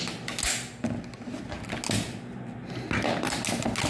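Food packaging being handled and opened: a string of irregular sharp clicks and crackles.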